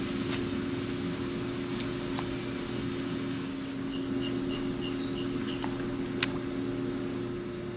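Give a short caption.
A steady low hum over a faint hiss.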